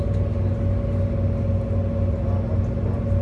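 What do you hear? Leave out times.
Otokar Kent C12 city bus under way at steady speed, heard from inside the passenger cabin: a steady low engine and drivetrain hum with a constant whine over it, and road noise.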